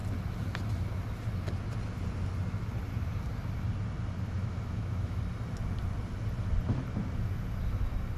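Steady low rumble with a few faint clicks and knocks as a light mount is bolted down to a boat's cabin roof.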